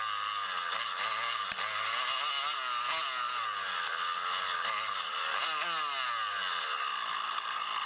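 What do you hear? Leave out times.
Several dirt-bike engines running hard, their pitch climbing and dropping over and over as the riders rev up and shift.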